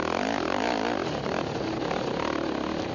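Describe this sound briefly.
ATV engines running hard at race pace, heard through a helmet camera with wind and buffeting on the mic.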